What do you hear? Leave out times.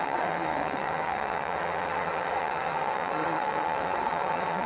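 HO scale model diesel locomotive running with DCC sound, giving a steady engine sound as the train moves along the layout.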